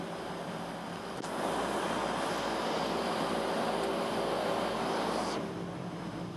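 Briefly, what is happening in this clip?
Twin Pratt & Whitney PT6A turboprops of a de Havilland Canada DHC-6 Twin Otter running, heard from inside the cockpit as a steady engine and propeller drone.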